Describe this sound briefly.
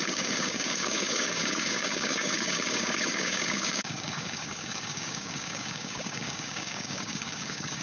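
A stream of water pouring from a bamboo pipe into a plastic-lined bathtub and splashing.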